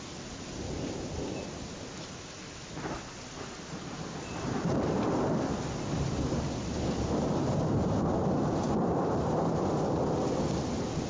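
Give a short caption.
Thunder rolling over steady rain.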